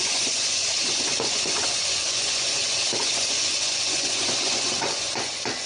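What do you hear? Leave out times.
Diced onion sizzling in hot bacon fat and olive oil in a stainless steel pan, stirred with a wooden spoon.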